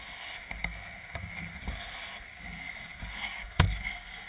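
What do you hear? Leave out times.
Large pond fish bumping and brushing against an underwater camera housing.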